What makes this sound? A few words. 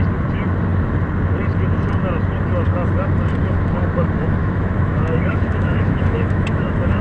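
car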